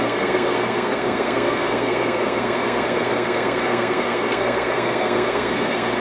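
Steady background hum and hiss, like a fan or air-conditioning unit running, with a couple of faint light clicks about one second and four and a half seconds in.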